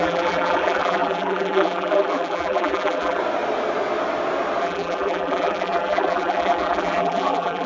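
Large rally crowd in a big hall shouting at once. It is a dense wall of voices that swells suddenly at the start and holds steady, with single voices rising above it now and then.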